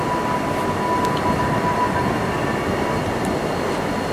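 Distant EMD diesel freight locomotives running as they approach, heard as a steady rumble with a thin high whine that fades about halfway through.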